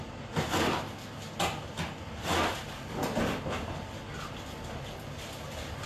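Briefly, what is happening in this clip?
Someone moving about out of sight and handling things: about a dozen short knocks and rustles at irregular intervals.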